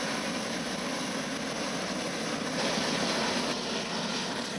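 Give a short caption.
Hot-air balloon's propane burner firing in one long, steady blast, heating the envelope with the loaded basket held down by the ground crew just before lift-off.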